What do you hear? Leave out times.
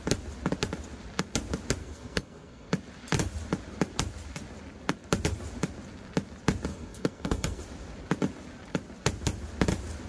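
Kerala temple-festival fireworks (vedikkettu) going off without a break.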